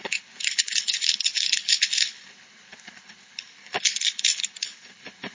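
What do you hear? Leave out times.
Small metal puzzle lock being banged against a palm, its loose inner parts rattling in four bursts of rapid metallic clicking.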